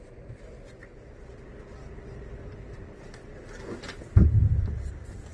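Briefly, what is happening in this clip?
Handling noises from laying boat flooring, over a faint steady hum.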